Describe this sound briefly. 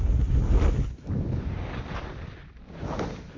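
Skis swishing and scraping through snow in irregular surges from turn to turn, with wind buffeting the microphone in low rumbling gusts.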